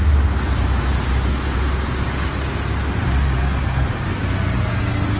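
Road traffic: a vehicle engine running with a steady low hum over a general haze of traffic noise.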